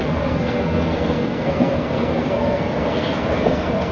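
Steady running noise of a Singapore MRT train heard from inside the car on an elevated line: an even rumble of wheels on rail with a low hum and a few faint clicks.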